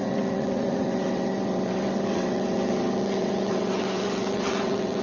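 A steady machine hum with several held tones and a hiss over it, unchanging throughout.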